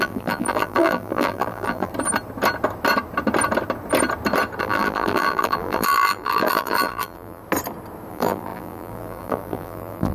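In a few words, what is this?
hold-down nut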